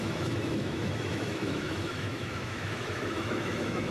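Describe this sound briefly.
Container freight train's wagons rolling past close by.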